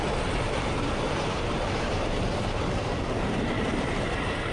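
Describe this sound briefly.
Simulated Class 37 diesel engine sound from a Hornby HM7000 sound decoder, played through the OO gauge model locomotive's small speaker as it runs.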